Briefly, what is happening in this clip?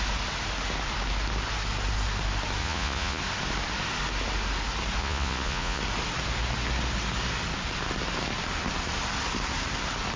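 Steady rain falling: an even, unbroken hiss, with a low rumble underneath.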